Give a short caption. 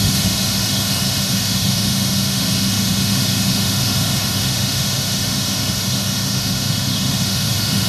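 New Holland combine harvester running steadily while cutting grain.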